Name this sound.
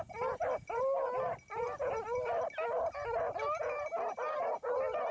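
beagle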